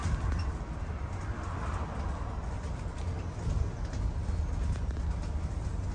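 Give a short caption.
Steady low rumble of an Arriva London bus in motion, heard from inside the passenger cabin: engine or drive and road noise, with a faint steady hum and a few brief faint higher sounds along the way.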